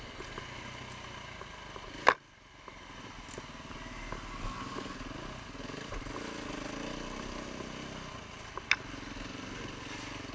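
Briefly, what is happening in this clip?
Dirt bike engine ridden over a forest trail, revving up and down with the throttle, heard through a bike-mounted camera.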